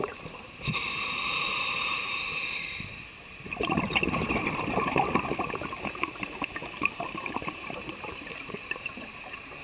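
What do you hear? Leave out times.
Scuba diver breathing through an open-circuit regulator underwater.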